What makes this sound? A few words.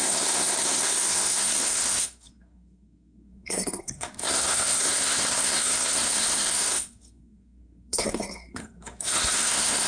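power drill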